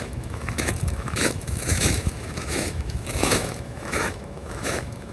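Irregular crunching and crackling, a few short bursts a second, from a person walking with the recording phone in hand.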